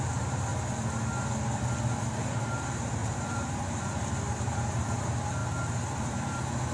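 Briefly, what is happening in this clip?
Propane-powered Hyster forklift engine running steadily.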